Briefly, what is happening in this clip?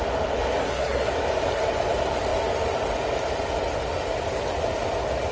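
KTX-Sancheon high-speed electric train running past at a distance, a steady rushing rumble that eases off as it draws away.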